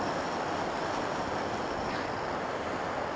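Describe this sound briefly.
Sky Cruiser 2400 radio-controlled model plane in flight, heard from a camera mounted on the plane: a steady loud rush of airflow and propeller noise with a faint high whine.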